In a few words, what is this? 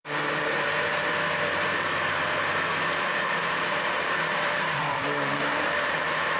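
car engine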